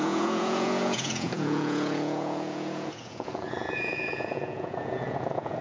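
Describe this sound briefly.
Rally car engine at full throttle.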